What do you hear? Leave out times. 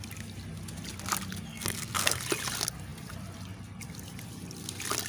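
Crumbly charcoal pieces being crushed and squeezed by hand in a tub of water: wet crumbling, sloshing and trickling in irregular surges.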